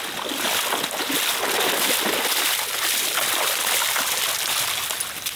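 Legs wading through shallow river water at a walking pace: steady, irregular sloshing and splashing with each stride, which eases off near the end.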